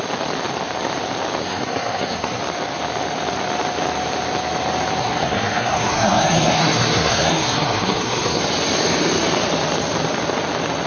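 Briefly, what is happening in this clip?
Steady heavy rain.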